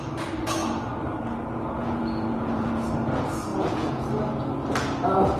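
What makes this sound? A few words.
knocks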